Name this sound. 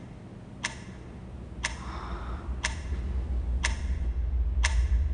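clock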